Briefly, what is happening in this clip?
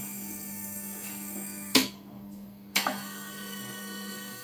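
Small electric motors and gearing of an automatic model excavator and field-railway train.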